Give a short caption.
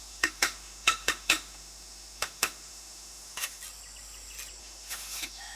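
Sharp knocks of bricks and stones being set and tapped, in quick clusters of two to four, over a steady high drone of insects.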